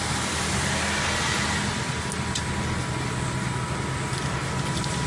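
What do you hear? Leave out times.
Modified roll laminating machine running: a steady motor hum and rumble from the turning rollers with a thin, steady high whine, and a few light clicks.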